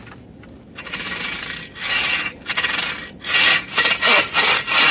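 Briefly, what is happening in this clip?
Folding bow saw cutting through dead, fallen oak limbs.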